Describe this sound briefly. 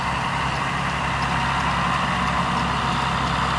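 John Deere 6900 tractor's six-cylinder diesel engine running steadily under load while pulling a corn planter.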